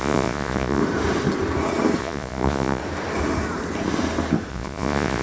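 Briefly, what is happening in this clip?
A pile of sleeping piglets grunting and snuffling through runny noses, irregular low grunts over a steady low rumble.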